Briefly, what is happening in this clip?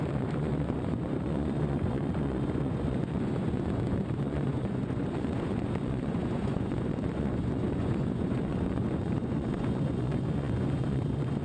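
Hexacopter's six electric motors and propellers running with a steady hum, picked up by the camera mounted on the craft along with the rush of air.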